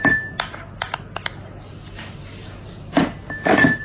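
Metal teaspoon clinking and tapping against a ceramic dish and cup while spooning honey. A quick run of light clicks comes in the first second and a half, then louder knocks a little after three seconds, one of them leaving a brief ringing tone.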